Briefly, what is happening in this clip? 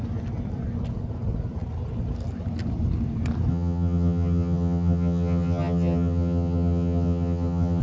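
Drag race car engine running loud and revving.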